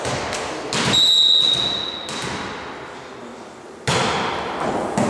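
A referee's whistle blows once about a second in, a steady blast lasting about a second. Ball thuds follow, with a sharp one just past four seconds in and another near the end.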